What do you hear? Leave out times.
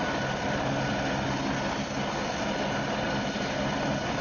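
Airbus Helicopters AS355N Écureuil 2 running on the ground, its twin turboshaft engines whining steadily under the sound of the turning main rotor.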